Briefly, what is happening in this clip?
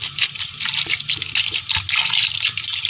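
Water being poured into a heavy cooking pot of raw minced meat, onions, garlic and a marrow bone, splashing and trickling continuously as the liquid fills around the meat.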